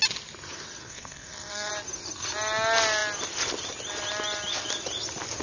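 A farm animal calling three times, each call drawn out for most of a second, the middle one the longest and loudest.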